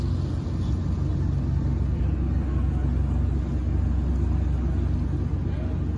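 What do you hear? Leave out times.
Low, steady engine rumble of a large ship as it moves slowly past and out of a lock chamber.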